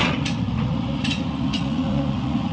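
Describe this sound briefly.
JCB 220 crawler excavator's diesel engine running steadily under working load.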